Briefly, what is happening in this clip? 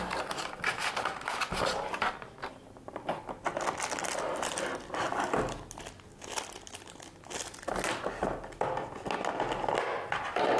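Retail packaging being opened and handled: a cardboard box and a clear plastic blister tray crinkling, rustling and clicking in irregular bursts.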